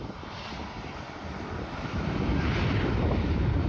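Jet airliner engine noise swelling from about two seconds in, a low rumble with a rising hiss, with some wind on the microphone.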